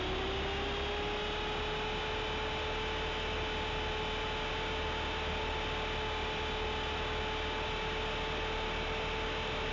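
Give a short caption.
450-size RC helicopter's motor and rotor whine, picked up very loud by a camera mounted on the helicopter itself.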